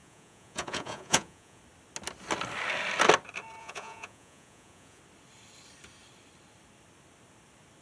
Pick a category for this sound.
Sound effects > Objects / House appliances